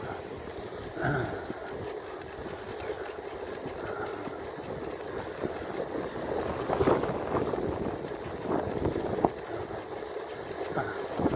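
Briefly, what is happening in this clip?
E-bike riding along a tarmac road: a steady motor whine over tyre and wind noise.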